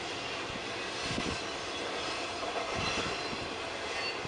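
Double-stack intermodal freight train rolling past: a steady rush of wheels on rail, with a few sharp clunks, the loudest about one and a half seconds in.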